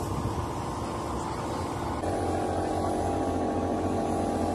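A steady machine hum with a hiss over it. About two seconds in, the hum shifts abruptly to a different pitch and gets slightly louder.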